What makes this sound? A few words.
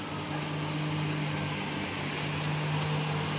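engine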